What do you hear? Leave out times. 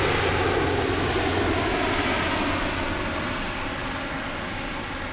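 Four-engine turboprop of a C-130J-30 Super Hercules (Rolls-Royce AE 2100D3 engines, six-blade propellers) at takeoff power, with a steady low propeller hum, as it rolls down the runway, lifts off and climbs away.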